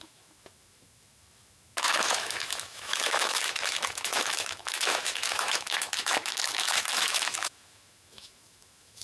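Small clear plastic packet of roasted soybeans crinkling as it is handled, starting about one and a half seconds in and stopping abruptly a couple of seconds before the end.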